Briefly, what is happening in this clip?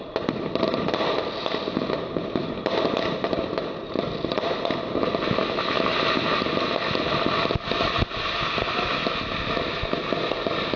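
A 111-shot consumer fireworks cake firing.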